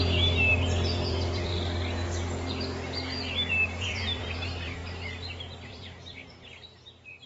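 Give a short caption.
Many small birds chirping and singing over a low steady hum.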